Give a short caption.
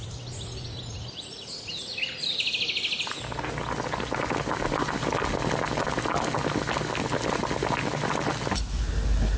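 Close-miked eating-show sounds.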